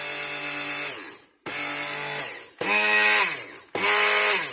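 Fakir Lucca hand blender's electric motor running empty in short bursts, about four of them, each winding down in pitch as it is let go; the last two are louder and higher-pitched. It is the test run after the blade shaft's plastic coupling was replaced, and the shaft now turns.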